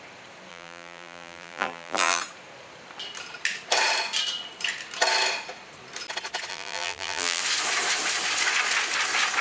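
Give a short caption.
Metal chain clinking and rattling in irregular runs as a chain hoist's hand chain is pulled, after a couple of sharp knocks.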